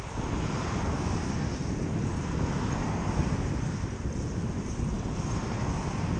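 Wind rushing over the microphone of a moving bicycle, with the steady noise of motor traffic on the road.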